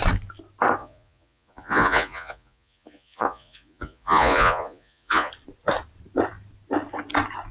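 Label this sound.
sugarcane chewing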